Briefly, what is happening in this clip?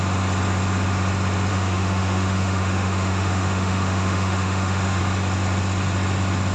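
A purse-seine fishing boat's diesel engine running steadily under way: a constant, unchanging low drone.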